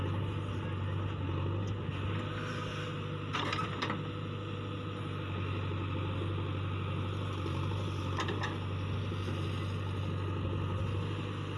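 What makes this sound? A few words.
backhoe loader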